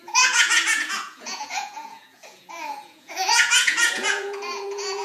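A baby belly-laughing in loud bursts while a Siberian husky howls, a short held note near the start and a long, steady note from about the middle on.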